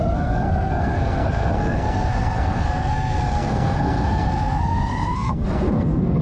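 FPV quadcopter's brushless motors whining steadily under throttle, with wind rushing over the onboard microphone. About five and a half seconds in, the throttle is chopped: the whine drops away suddenly, then spools back up about a second later.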